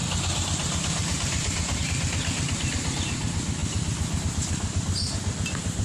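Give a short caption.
A small engine running steadily at idle, with a low, even pulsing hum.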